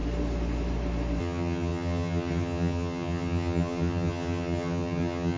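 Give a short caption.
Steady low electrical hum over a faint hiss, with nothing else standing out.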